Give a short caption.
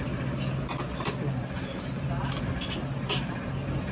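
A wrench clicking and tapping against the metal fittings at a motorcycle's handlebar.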